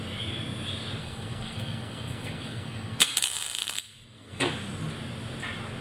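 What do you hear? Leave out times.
MIG welder tack-welding a steel band into a cut steel wheel rim.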